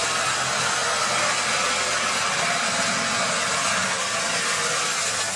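Tractor-mounted AHWI forestry mulcher at work, its rotor grinding brush and wood debris over the tractor's engine: a steady dense whir that dips briefly near the end.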